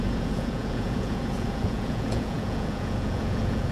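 Engine of a manual-transmission Kia light truck running at low revs, a steady low rumble heard inside the cab, while the learner brings the clutch up toward the half-clutch point for a hill start.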